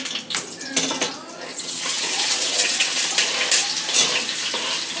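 Chopped onion scraped off a cutting board into a pan of hot oil: a few knocks and scrapes, then a steady sizzle from about two seconds in, with sharp crackles.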